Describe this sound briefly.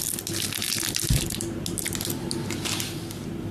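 Plastic wrappers of Juzt Jelly sweets crinkling and tearing as they are unwrapped by hand, one sweet after another. A few single knocks.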